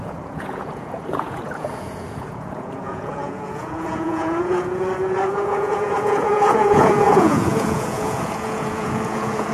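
Motor of a radio-controlled model speedboat running at speed: a whine that climbs slightly in pitch as the boat approaches, is loudest about seven seconds in as it passes close, then drops in pitch as it goes by.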